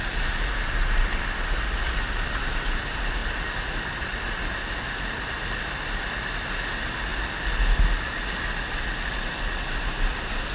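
Small creek running steadily over a shallow riffle, with a low wind rumble on the microphone that swells briefly about eight seconds in.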